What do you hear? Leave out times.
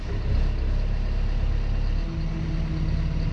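Diesel engine of a 2017 Gehl V400 skid steer running as the machine manoeuvres and raises its lift arms, its note changing several times as the load changes.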